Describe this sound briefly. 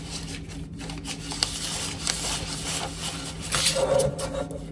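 Kitchen food-preparation sounds.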